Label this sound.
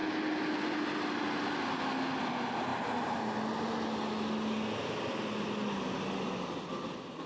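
air horn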